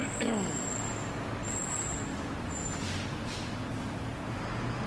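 Steady low hum and background noise of a working garage, with three short high-pitched whistles or hisses in the first three seconds.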